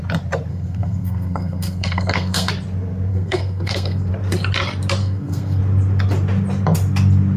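A quick run of light clicks and knocks from wooden blocks, a metal bar clamp and a steel square being handled and set down on a hard surface, busiest in the middle, with a steady low hum underneath.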